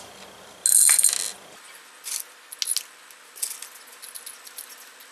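Small pebbles clattering as they are scooped and dropped into a small clear plastic cup: a short burst of rattling about half a second in, then scattered single clicks of stones landing.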